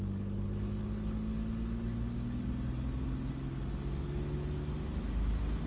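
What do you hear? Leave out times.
Toyota Land Cruiser's inline-six engine under full throttle in a 0-to-60 run, its note climbing steadily.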